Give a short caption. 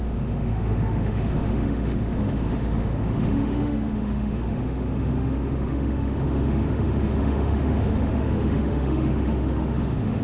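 Tractor engine running steadily under load while pulling a mounted plough through the ground.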